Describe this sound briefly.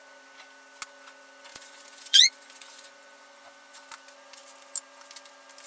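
Scattered light clicks, taps and rattles of small tools and guitar parts being handled on a workbench, over a faint steady hum. One short rising squeak.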